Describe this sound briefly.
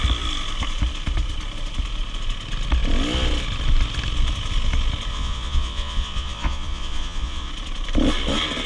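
Dirt bike engine revving up and down in repeated bursts while riding a rough bush trail, with the pitch climbing and falling each time the throttle is opened and closed.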